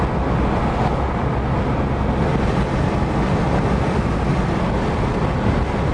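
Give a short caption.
Car driving on a highway, heard from inside the cabin.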